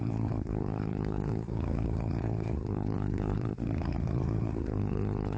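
Domestic cat purring steadily, in stretches of about a second with a brief break between each breath.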